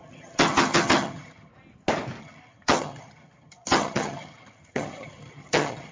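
AK-style rifle firing: a quick burst of about four shots about half a second in, then five single shots roughly a second apart, each trailing off in echo.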